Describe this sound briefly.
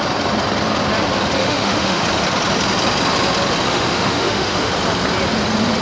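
City street traffic, a steady wash of road noise.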